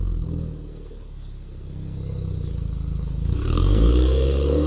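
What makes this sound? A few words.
car exhaust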